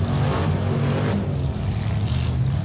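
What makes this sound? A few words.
truck engine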